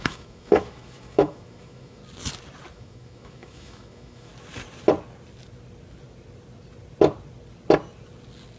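American robin pecking at a window pane with its bill: six sharp, single taps at irregular intervals, several in quick pairs, with a softer rustle or two between. Repeated window pecking like this is typical of a breeding-season robin attacking its own reflection.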